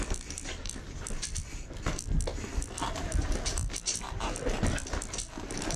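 Specialized S-Works Levo e-mountain bike clattering and rattling over rocky trail, with sharp knocks throughout and low thumps from the wheels. Heavy, dog-like panting breaths come through the rattle, loudest about 3 and 5 seconds in.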